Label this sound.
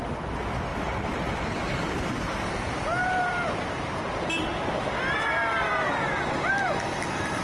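traffic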